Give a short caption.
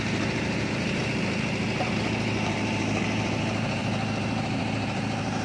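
Mahindra Yuvo 575 tractor's diesel engine running steadily while it powers a Bull Agri backhoe attachment digging soil.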